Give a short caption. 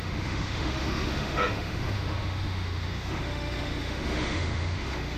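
Road traffic: steady vehicle engine and road rumble.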